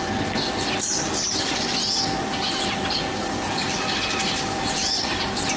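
Small bird giving short, high-pitched chirps, a few scattered calls about a second apart near the start and one more near the end, over a steady outdoor hiss and a faint steady hum.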